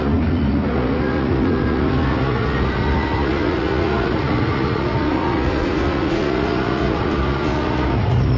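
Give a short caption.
Audi R8 LMS GT3's V10 engine heard from inside the cockpit, accelerating hard: the pitch climbs steadily and drops back at each upshift.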